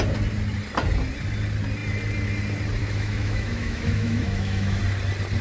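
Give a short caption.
A car driving, heard from inside through an open window: uneven low rumble of tyres, engine and wind, with scattered knocks and clicks from bumps.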